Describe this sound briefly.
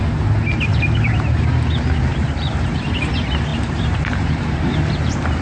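Small birds chirping in many short, high calls over a steady low rumble.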